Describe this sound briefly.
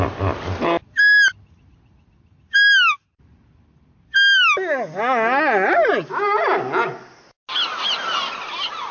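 A string of different animal calls edited one after another.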